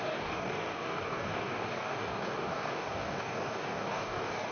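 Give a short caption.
Handheld propane torch on a camp propane cylinder, its flame hissing steadily as it chars oak wood.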